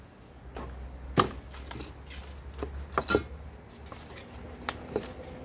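Scattered knocks and clicks of spray-paint cans and painting materials being picked up, handled and set down on a wooden table, about ten in all, the loudest about one and a half seconds in, over a low rumble.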